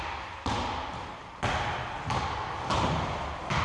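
A basketball being dribbled on a hard gym floor: six bounces, each trailing off in the hall's echo.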